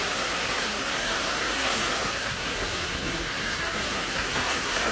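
Small ocean waves washing up onto the beach, a steady hiss of surf with some wind buffeting the microphone. It cuts off suddenly near the end.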